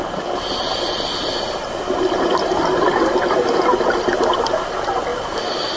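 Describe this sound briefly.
Scuba diver breathing through a regulator underwater.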